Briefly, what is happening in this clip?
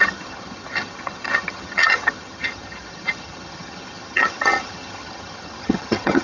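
Irregular metallic clicks, clinks and knocks of a small socket, bolts and a motorcycle engine's metal sprocket cover being handled as the cover is unbolted and taken off. A few of the knocks are louder.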